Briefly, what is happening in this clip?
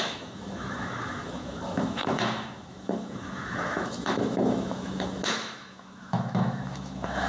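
Plastic bottle of homemade toothpaste foam being shaken and poured into a plastic bowl: scattered sharp knocks and clicks of the bottle being handled.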